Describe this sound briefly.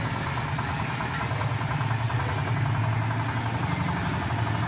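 A motor running steadily with an even low hum.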